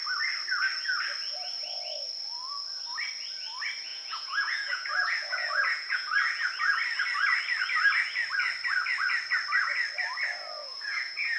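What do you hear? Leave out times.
Birds chirping in long runs of rapid, repeated notes.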